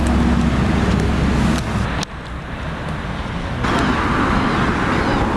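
Road traffic noise: cars passing with a continuous hum of engines and tyres, dropping quieter for a stretch a little over one and a half seconds in and rising again about three and a half seconds in.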